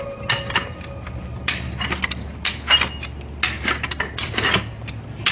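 Hi-Lift farm jack being worked by its handle: sharp metallic clinks and clacks, irregularly spaced at about one or two a second, as the climbing pins snap in and out of the holes in the steel standard bar. The jack has been freshly cleaned and reassembled.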